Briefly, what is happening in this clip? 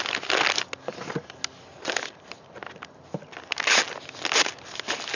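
Packaging being handled: a paper mailer cut open with scissors and a plastic bag crinkled, giving irregular rustling and crackling with sharp clicks.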